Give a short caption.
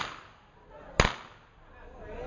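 Pistol shots on a practical shooting stage.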